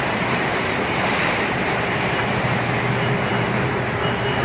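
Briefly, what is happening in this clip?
Wind buffeting the microphone and water rushing past the hull of a small motorboat under way on choppy water, with a steady low engine hum underneath.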